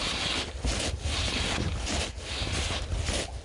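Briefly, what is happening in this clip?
Fly line being stripped in by hand through the rod guides and gloved fingers during a fly-fishing retrieve.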